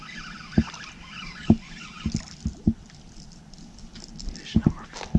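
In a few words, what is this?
boat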